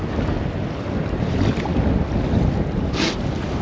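Wind buffeting the microphone over the steady rush of a shallow stream, with a short scuff about three seconds in.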